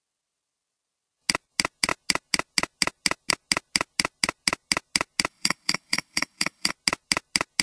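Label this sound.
mouse click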